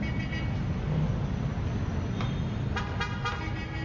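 Busy street traffic: engines running steadily, with short horn toots about half a second in and again near the end.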